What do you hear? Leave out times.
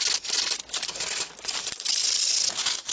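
Sandpaper rubbed by hand along the edge of a small piece of thin folded sheet steel, in runs of quick back-and-forth strokes with short pauses between them.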